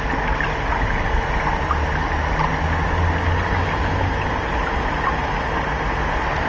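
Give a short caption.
Steady low rumble of wind and water against a camera mounted on an inflatable boat, with a faint steady hum and a few faint ticks.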